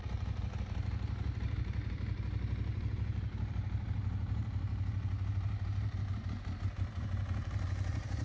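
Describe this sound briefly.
Ducati 1098S's 1099 cc L-twin engine, breathing through carbon-fibre Termignoni exhausts, running steadily at idle with a deep, even pulsing note.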